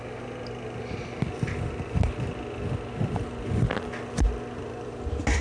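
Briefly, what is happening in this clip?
Handling noise: about half a dozen sharp knocks and bumps at irregular intervals, over a steady low hum.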